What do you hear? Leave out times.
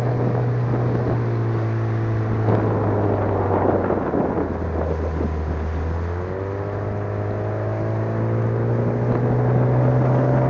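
Small outboard motor driving an inflatable boat along at speed: a steady engine drone under a loud rushing noise that swells now and then.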